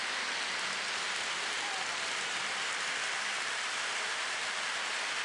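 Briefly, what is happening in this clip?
Steady rushing hiss of Lionel O-gauge model trains rolling on three-rail track, the Chessie EMD GP7 and its freight cars passing close by.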